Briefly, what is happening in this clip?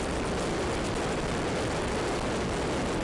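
Steady, loud rush of wind and engine noise from riding a maxi-scooter at road speed, with wind buffeting the microphone; it holds constant throughout with no changes in pitch.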